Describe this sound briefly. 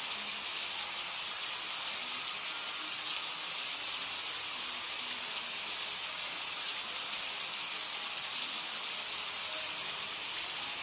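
Steady rain, an even hiss of rain falling on a surface, with faint low pitched sounds buried beneath it.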